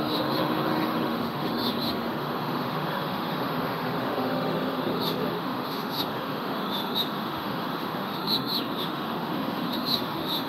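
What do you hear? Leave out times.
Bird peeps.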